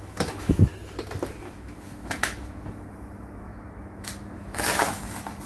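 Footsteps crunching irregularly over dry leaves and debris, with one heavier thump about half a second in and a longer rustle near the end. Under them runs a faint steady low electrical hum of the kind an electricity substation gives off.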